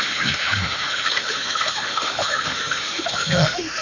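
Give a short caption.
A small stream running steadily over rocks, an even rushing of water.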